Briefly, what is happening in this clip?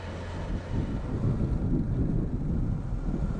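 Motorcycle engine running steadily while riding along.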